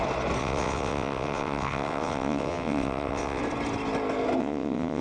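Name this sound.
dirt bike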